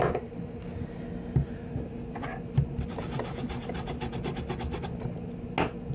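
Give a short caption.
Handling noise on a tabletop.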